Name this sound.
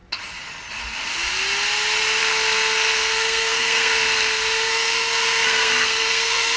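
power tool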